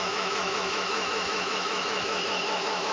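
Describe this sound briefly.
Razor electric dirt bike running flat out with its wheel spinning in a burnout, a steady motor whine with a steady level.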